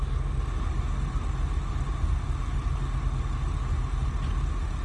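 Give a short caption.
A motor yacht's twin diesel engines running steadily at low speed while manoeuvring: a constant low drone that does not change.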